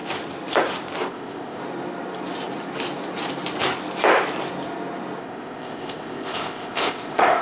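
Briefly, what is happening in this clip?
Kitchen knife slicing the rind off a whole pineapple, with small crunching clicks as the blade cuts through the tough skin.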